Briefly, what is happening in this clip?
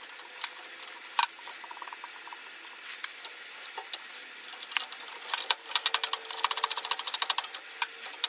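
Irregular clicks, taps and light metallic rattles of hands and tools working sheet-metal furnace parts and screws, as a panel and the burner shield of a gas furnace are taken off.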